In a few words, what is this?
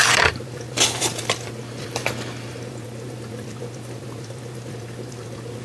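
packaging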